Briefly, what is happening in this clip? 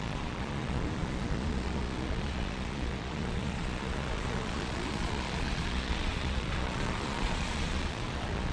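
City street traffic on wet roads: a steady hiss of tyres.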